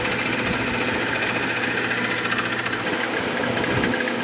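Small bench belt grinder running steadily, its motor humming under the hiss of a copper-and-steel knife blade being ground against the moving belt.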